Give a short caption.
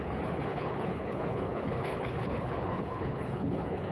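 New York City Subway 4 train running along an elevated track, heard from inside the car.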